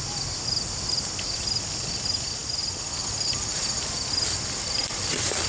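Insects chirping over and over in short, high pulses. A few sharp clicks and rustles near the end come from handling on the stick rack.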